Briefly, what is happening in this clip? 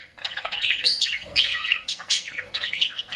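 Budgerigars chirping and warbling in a continuous stream of quick chirps and chatter.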